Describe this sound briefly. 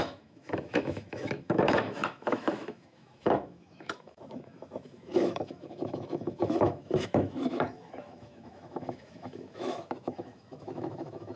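Shaped wooden boards knocking and sliding against one another and against a wooden workbench as they are handled, with short scrapes of a marking gauge drawn along the wood. The knocks come irregularly throughout.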